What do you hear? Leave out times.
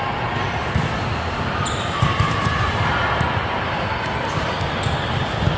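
Volleyballs being hit and slapping onto the court floor.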